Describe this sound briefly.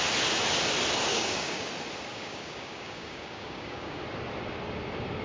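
E6 Komachi and E5 Hayabusa Shinkansen, coupled, passing through a station at high speed without stopping.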